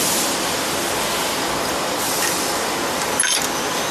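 A spanner clinks once, short and sharp, against the terminal nuts in the vacuum pump motor's terminal box about three and a half seconds in, over a steady background hiss.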